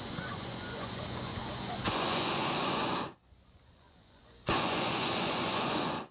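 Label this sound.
balloon burner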